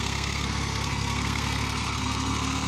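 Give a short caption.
Massey Ferguson 240 tractor's three-cylinder diesel engine running steadily under load while pulling a rear blade that scrapes and levels soil.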